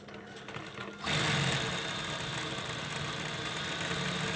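Typical GC6-28-1 high-speed industrial lockstitch sewing machine starting up a little over a second in and then running steadily with a hum and a high whine, driving its belt-driven bobbin winder to wind thread onto the bobbin.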